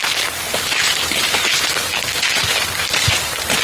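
Footsteps on an asphalt path, a person walking at a steady, unhurried pace, each step a short sharp scuff.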